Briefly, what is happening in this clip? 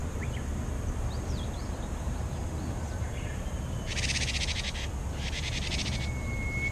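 Small birds calling: scattered short chirps and whistles.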